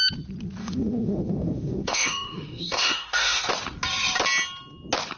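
Shot timer beeps once, then about two seconds later a pistol fires a quick string of about eight shots over some four seconds, each followed by the ring of steel plates being hit.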